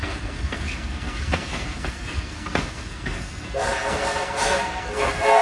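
A moving carriage rumbles along, its wheels clicking over the rail joints. About three and a half seconds in, the steam locomotive's whistle sounds for about two seconds: a chord of several notes that rises slightly in pitch near the end.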